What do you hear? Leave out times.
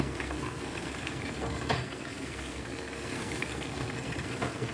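Whole fish deep-frying in hot oil in a pan: a steady sizzle with scattered pops and crackles, over a steady hum.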